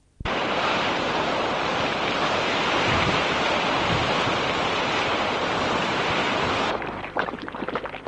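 Geyser erupting: a loud, steady rushing hiss of its steam and water jet. About seven seconds in this gives way to the irregular popping and plopping of a boiling mud pool.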